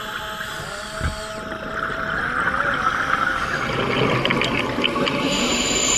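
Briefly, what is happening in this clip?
Muffled underwater ambience picked up through an underwater camera housing.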